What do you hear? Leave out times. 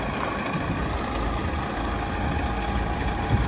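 DAF XF106 tractor unit's Paccar 460 bhp Euro 6 diesel engine idling steadily.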